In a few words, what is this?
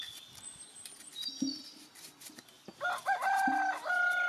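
rooster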